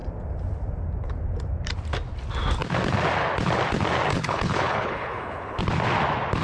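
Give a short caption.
Shotguns firing at flushing quail.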